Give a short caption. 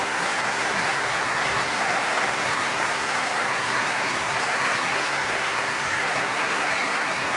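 Audience applauding.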